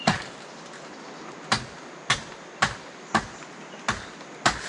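Bamboo being chopped: seven sharp, separate strikes, the first about a third of a second in and most of the rest about half a second apart.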